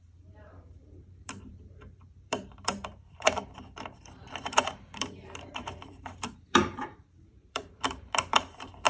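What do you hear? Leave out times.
Irregular clicks and taps of fingers and wires handled against the metal mounting plate and plastic housing of a fire alarm speaker strobe as wires are fed through it, coming in clusters with short pauses.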